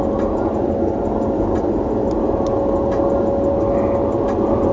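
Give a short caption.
Car cabin noise while driving: a steady low road and engine rumble with a constant whine, and a few faint scattered ticks.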